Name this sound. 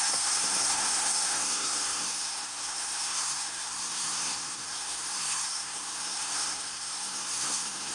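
toy motor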